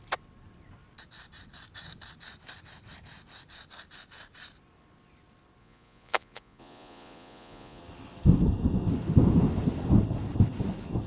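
Sandpaper rubbing back and forth on a painted wooden lure body in quick strokes, about five a second, for a few seconds. After a couple of clicks, a loud, uneven low rumble takes over near the end.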